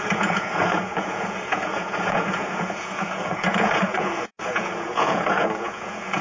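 Irregular mechanical clicking and rattling from a sewer inspection camera's push cable and reel as the cable is fed down the drain line.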